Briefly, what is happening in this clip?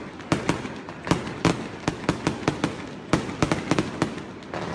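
Fireworks display going off.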